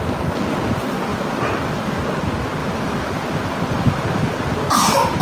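A man coughing twice, about half a second apart, near the end, over steady room noise.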